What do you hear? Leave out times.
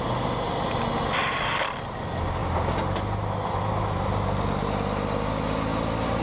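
Volvo FMX 460 truck's 13-litre straight-six diesel running loud through a broken, straight-through exhaust pipe while driving.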